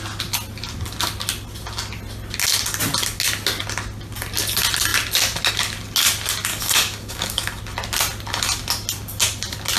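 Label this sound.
foil wrapper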